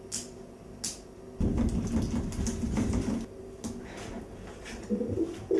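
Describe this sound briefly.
Small packaging being picked at and worked by hand: a long run of sharp clicks and crinkles.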